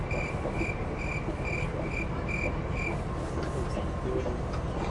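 Steady rumble and running noise inside a moving passenger train carriage. A high-pitched beep repeats about twice a second, eight times or so, and stops about three seconds in.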